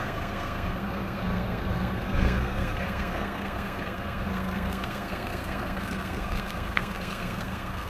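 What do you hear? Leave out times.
Vintage IFA H6B bus's six-cylinder diesel engine running at low speed as the bus manoeuvres.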